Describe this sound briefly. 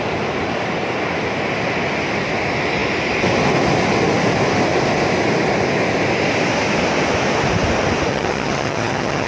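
Sea surf washing on a sandy beach.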